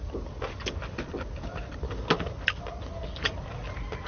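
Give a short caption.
Close-miked mouth sounds of a person chewing fried fish and rice: wet smacks and sharp clicks, spaced unevenly, over a low steady hum.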